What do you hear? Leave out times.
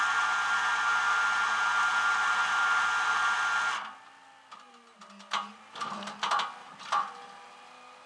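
Rollback tow truck's hydraulics running with a steady high whine as the flatbed moves, starting and cutting off abruptly. A few clanks follow shortly after it stops.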